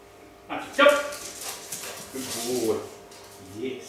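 Black Labrador vocalizing: a loud, sharp bark about a second in, followed by further shorter, lower vocal sounds.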